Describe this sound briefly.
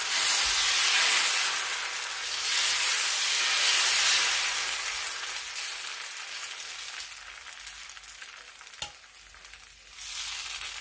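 Dosa batter sizzling loudly as it is ladled onto a hot tawa and spread out in a spiral with the ladle.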